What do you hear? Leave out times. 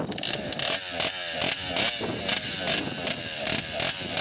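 Motocross dirt bike engine revving up and falling back again and again, its pitch climbing through each gear.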